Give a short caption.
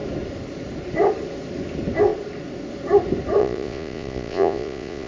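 A dog barking repeatedly, about eight short barks at irregular intervals.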